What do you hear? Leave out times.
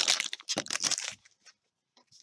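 Wrapper of a 2014 Totally Certified football card pack being torn open and crinkled by hand.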